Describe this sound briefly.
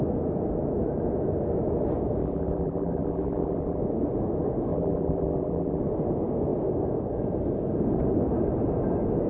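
Steady, dull rush of fast-flowing water from a Citywave standing-wave surf pool, heard from a surfboard riding the wave, with a faint steady hum underneath.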